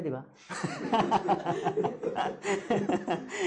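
A man chuckling and laughing while he talks, short bursts of laughter breaking up his words from about half a second in.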